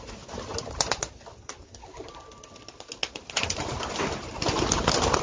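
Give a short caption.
A flock of young racing pigeons cooing.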